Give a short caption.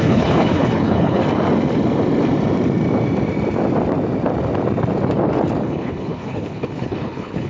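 A small vehicle engine running steadily at speed as it moves, with wind rushing over the microphone.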